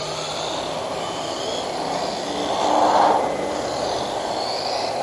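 Small electric RC car (WLtoys A959 with its 390 brushed motor) driving: a steady hiss of motor and tyres with a faint whine that rises and falls with the throttle, getting louder about three seconds in.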